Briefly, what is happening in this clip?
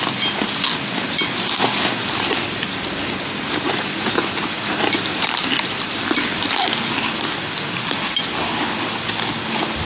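Horses grazing close by.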